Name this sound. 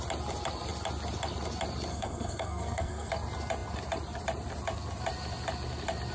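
steam pump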